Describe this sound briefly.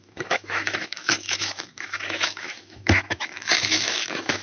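Cardboard card backing and clear plastic blister of Hot Wheels toy-car packaging being torn and crinkled by hand.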